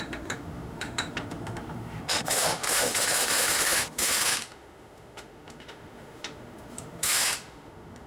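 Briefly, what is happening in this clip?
Pneumatic impact wrench working a nut on a Dana 44 front axle. A few light metal clicks and taps come first.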